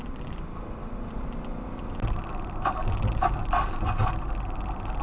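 Road and engine noise of a moving car heard inside its cabin through a dashboard camera's microphone: a steady low rumble that changes character about two seconds in.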